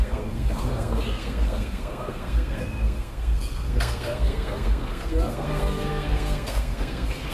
soundmap nrw: social ambiences/ listen to the people - in & outdoor nearfield recordings, listen to the people
8 July, 16:44